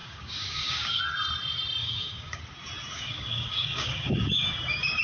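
Birds calling, with steady high notes in the background and a quick series of short chirps near the end. A brief low sound comes just before the chirps.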